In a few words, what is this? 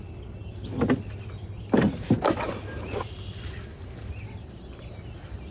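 handling knocks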